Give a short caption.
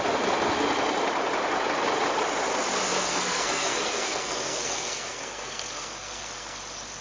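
Diesel railcar passing close by.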